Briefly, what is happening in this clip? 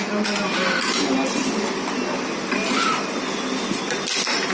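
Irregular sharp clicks and clacks from a badminton racket stringing machine as the string is threaded, pulled through the frame and clamped.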